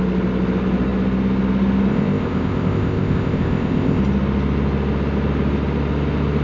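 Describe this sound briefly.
1985 Mazda T3500 truck's naturally aspirated engine, heard from inside the cab, pulling with slowly rising revs.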